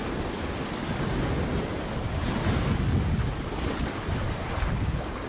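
Wind buffeting the microphone over the steady wash of small waves breaking on a sandy beach, with a heavy low rumble.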